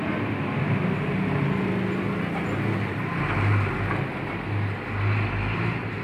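Steady road-traffic noise with a low vehicle rumble that swells twice, about three and a half and five seconds in.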